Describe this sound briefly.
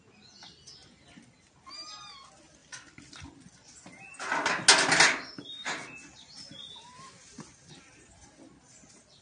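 Domestic cats and kittens playing.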